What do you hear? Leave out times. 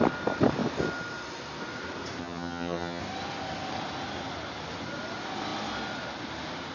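Caterpillar wheel loaders working in the snow: diesel engines running.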